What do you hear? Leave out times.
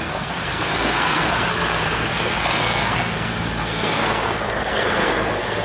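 Small waves breaking and washing up on a sandy beach.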